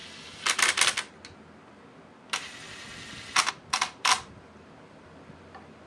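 A small hand-held powered driver runs twice, about a third of half a second in and again about two and a half seconds in, each run ending in a quick cluster of sharp clicks as it drives home bolts on the stator housing of a 1997 Polaris SLT780 engine.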